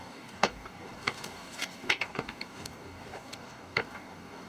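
Tarot cards and a card deck handled on a wooden table: scattered light taps and clicks, about a dozen, as cards are picked up and set down.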